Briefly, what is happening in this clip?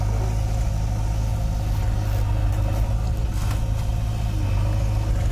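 Mahindra tractor's diesel engine idling steadily with a low, even drone.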